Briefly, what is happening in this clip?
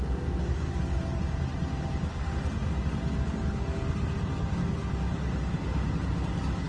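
CSX diesel freight locomotives rolling slowly past with a steady, deep engine drone.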